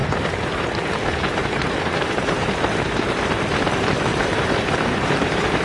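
Footsteps of a large pack of runners on a tarmac road: a dense, steady patter of many shoes, growing a little louder as the pack passes close.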